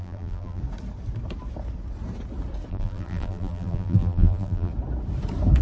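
Rumble of a moving vehicle, with wind buffeting the microphone and scattered knocks and rattles. It grows louder toward the end.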